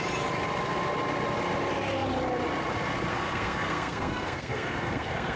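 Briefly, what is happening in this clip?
Road traffic: a steady mix of vehicle engines and tyre noise.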